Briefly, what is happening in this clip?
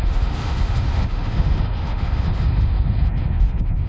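Wind buffeting the microphone of a camera moving along with the riders, heard as a loud, uneven low rumble mixed with road noise.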